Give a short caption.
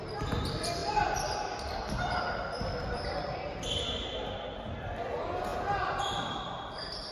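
A basketball bouncing repeatedly on a hardwood court during a pickup game, with players' voices echoing through a large gym.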